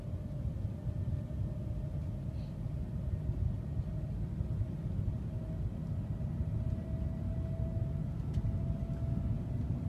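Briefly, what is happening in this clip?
Cabin noise of the Shanghai Transrapid maglev train in motion: a steady low rumble with a faint whine that rises slowly in pitch.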